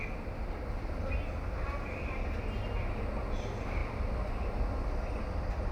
Siping Road Station, Shanghai - walking in the station
walking in the station, Siping Road station, To exit from the station platform to the upper, Binaural recording, Zoom H6+ Soundman OKM II
Yangpu, Shanghai, China, 23 November 2013